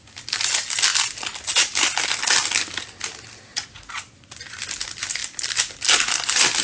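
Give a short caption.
Foil trading-card packs (2021 Panini Mosaic Football) torn open by hand.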